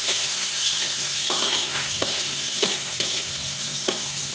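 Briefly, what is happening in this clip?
Fish cake slices and garlic sizzling in hot oil in a wok.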